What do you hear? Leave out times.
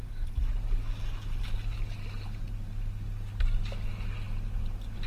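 Kayak paddle dipping and splashing in calm water, with water dripping off the blade over several strokes, over a steady low hum and low rumble.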